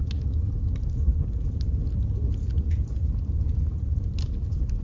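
Wood fire burning in a fireplace: irregular sharp crackles and snaps from the burning logs over a steady low rumble of the flames.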